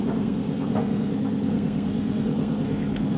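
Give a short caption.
Steady mechanical hum from shop equipment.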